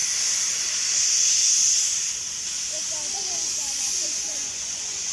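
Steam locomotive C62 2 releasing steam in a loud, steady hiss that starts and stops abruptly, loudest about one and a half seconds in.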